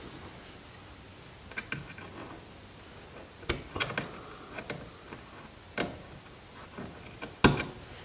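A staple gun firing staples through headliner fabric into the tack strip of a 1951 Chevy's roof. Several sharp clicks come at irregular intervals, with the loudest near the end.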